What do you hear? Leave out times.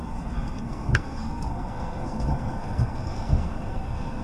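Boat engine running steadily under wind rumble on the microphone, with a few faint clicks.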